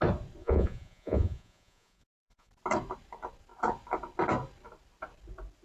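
Hard plastic knocks and clicks as a top-load washing machine's plastic control panel is handled and pressed into its slots: three separate knocks, then after a short pause a quicker run of clicks and taps.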